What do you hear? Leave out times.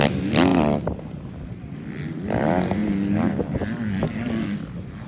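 Dirt bike engines revving on a motocross track, the pitch climbing and dropping again and again as the bikes accelerate, shift and back off.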